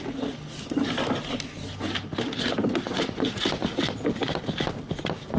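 Drain inspection camera being pushed along the pipe, with irregular clicks and knocks: sparse at first, then quicker and louder from about halfway through.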